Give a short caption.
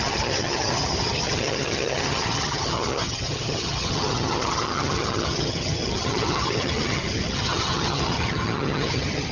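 Small waves washing onto a sand and pebble beach, with the voices of bathers in the background.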